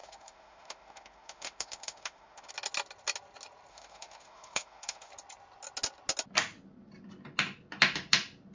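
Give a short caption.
Screws and a screwdriver clicking and clinking against a metal target face and a wooden case as the large mounting screws are put back in and driven home. The clicks come irregularly throughout.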